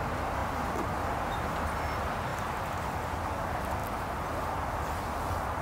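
Steady outdoor background noise: an even hiss with a low rumble beneath it and a few faint ticks.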